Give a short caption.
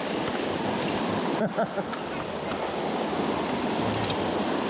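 Fast mountain creek rushing steadily over rocks in small rapids.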